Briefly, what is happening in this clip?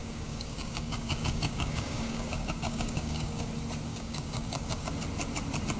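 Rapid, irregular clicks of a felting needle stabbing into a firming wool ball, over a steady low hum.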